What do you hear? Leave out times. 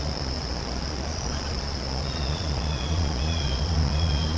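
Steady, high-pitched insect trilling.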